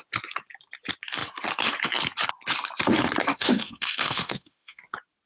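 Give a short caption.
Trading cards and their packet being handled close to the microphone.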